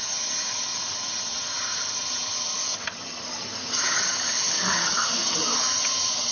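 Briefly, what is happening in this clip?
Tattoo machine buzzing steadily while the needle lines a tattoo into skin.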